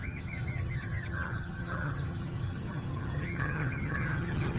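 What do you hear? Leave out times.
Birds calling: runs of short, repeated calls throughout, over a steady low hum.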